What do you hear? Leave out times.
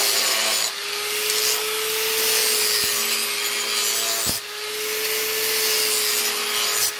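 Bench-mounted angle grinder with an abrasive disc running while a leaf-spring steel knife blade is ground against it: a steady motor whine that sags in pitch several times as the blade is pressed in and recovers, over the harsh hiss of grinding steel.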